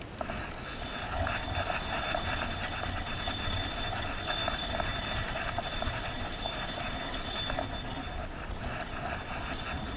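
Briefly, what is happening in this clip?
Spinning reel being cranked, its gears whirring with a faint steady whine as line is wound in.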